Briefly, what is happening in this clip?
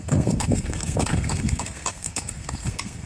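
Horse's hooves clip-clopping on a gravel track in a steady run of strikes.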